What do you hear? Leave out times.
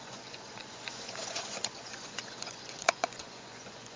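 Cat eating wet canned cat food close up: scattered small wet smacks and clicks of chewing and licking.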